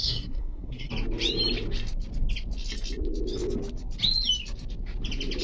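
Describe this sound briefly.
Finches calling in short high chirps, with a pigeon cooing over and over at an even pace beneath them.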